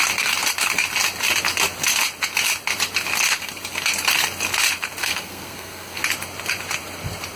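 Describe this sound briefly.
X-Man Volt Square-1 puzzle being turned and sliced quickly in the hands as it is scrambled.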